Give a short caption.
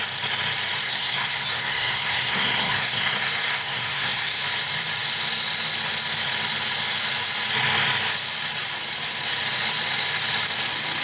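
Wood lathe running steadily while a hand-held turning chisel cuts into the spinning wooden blank.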